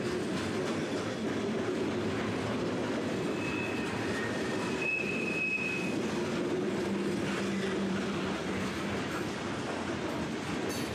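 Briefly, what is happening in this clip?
A long string of loaded Norfolk Southern coal cars rolling past at close range, with a steady rumble and rattle and the wheels clicking over the rails.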